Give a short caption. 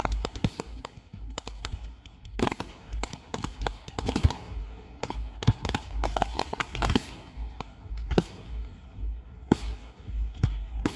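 Aerial firework shells bursting in a long series of sharp bangs.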